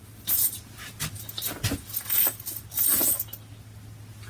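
A small plastic bag of metal hardware (washers, hex nuts, elevator bolts, wing nuts) being handled and opened, with rustling and the light clinking of the loose parts in several short bursts, the loudest past the middle.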